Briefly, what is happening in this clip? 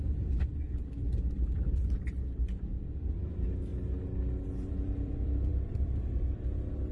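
Car engine and road rumble heard inside the cabin as the car drives slowly over a rough, narrow road.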